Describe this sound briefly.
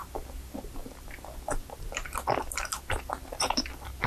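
Close-miked chewing of a chewy, cream-filled rice cake (cream tteok).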